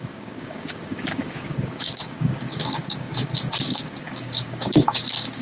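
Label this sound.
kitten play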